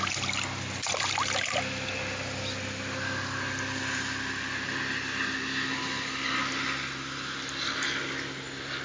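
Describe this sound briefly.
A hooked traíra thrashing on the line at the water's edge, slapping and splashing.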